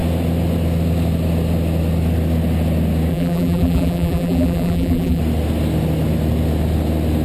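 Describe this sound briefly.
Cessna 150's Continental O-200 four-cylinder engine and propeller droning steadily inside the cabin.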